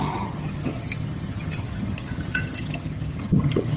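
A man sipping bourbon from a glass: faint small sipping and swallowing sounds in a quiet room, then a brief low sound about three and a half seconds in.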